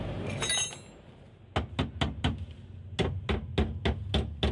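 Hammer striking the steel steering linkage: a quick run of sharp metallic blows, about four a second, beginning about one and a half seconds in, after a single ringing metal clink.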